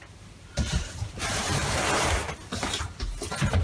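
Cardboard box and packing rustling and rubbing as hands work inside it, loudest about two seconds in, with a couple of soft knocks near the end.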